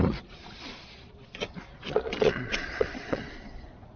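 A loud knock on the plastic kayak hull, then a scattered run of sharp clicks and knocks as bow-fishing gear, the line and the arrow, is handled on the deck.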